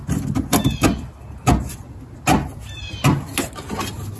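Scattered sharp clicks and knocks of hands handling the metal fuel filter and its clamp and hoses in a car's engine bay, with a short high squeak about three seconds in.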